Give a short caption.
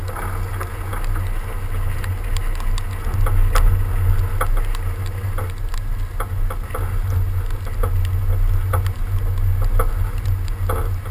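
BMW 335d driving over packed snow, heard through a camera mounted on the outside of the body: a steady low rumble of wind buffeting and tyres on snow. Scattered sharp ticks of snow and ice are thrown against the bodywork.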